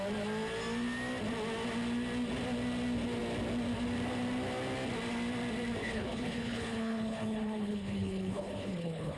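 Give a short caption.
Ferrari F430 GT2 V8 racing engine at full race pace, heard from inside the cockpit, its pitch climbing and dropping with throttle and gear changes.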